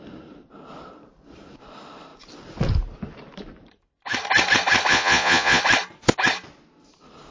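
An airsoft rifle fires close to the microphone: a rapid full-auto burst of about two seconds, then two single shots. A dull thud comes a little earlier.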